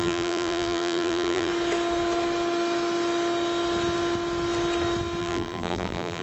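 Shop vacuum running on blow through a long PVC pipe extension: a steady motor whine over rushing air. Near the end the whine drops away for about a second, then comes back abruptly.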